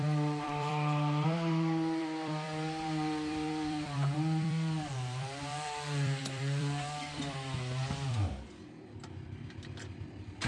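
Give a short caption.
A two-stroke chainsaw runs with its pitch rising and falling.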